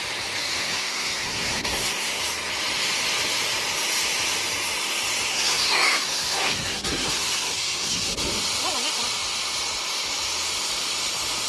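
Gas torch flames hissing steadily as they keep silver molten in a ceramic crucible and then in a graphite ingot mould.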